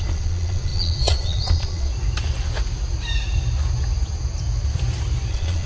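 Outdoor forest ambience: a steady low rumble of wind on the microphone, with a few short high bird chirps in the first half and scattered light ticks.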